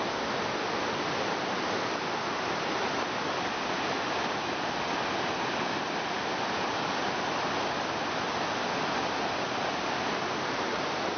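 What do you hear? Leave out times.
Fast, swollen river rushing over rocks below in white-water rapids: a loud, steady rush of water that does not let up.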